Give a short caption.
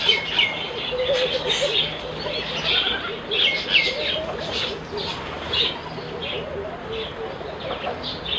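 Small garden birds at a feeder (weavers, sparrows and bulbuls) keep up a stream of chirps and chattering calls.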